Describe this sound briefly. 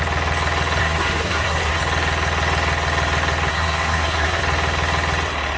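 Mahindra tractor's diesel engine running steadily.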